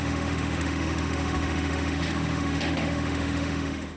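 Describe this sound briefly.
Compact tractor engine running steadily.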